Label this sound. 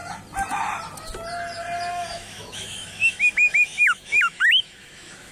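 songbird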